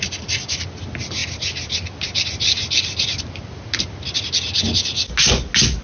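Eraser rubbing back and forth over watercolor paper in quick, scratchy strokes, taking the pencil guide lines off around the hand lettering. Near the end come a few louder sweeping strokes across the card.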